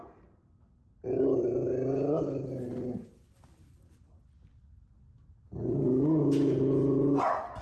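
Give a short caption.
Bully-type dogs barking and growling: three sharp single barks and three long, low, drawn-out growls between them, one growl ending in a bark.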